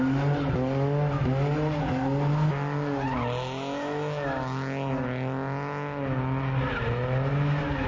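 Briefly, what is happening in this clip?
A car doing donuts: its tires squeal on the pavement with a steady high pitch.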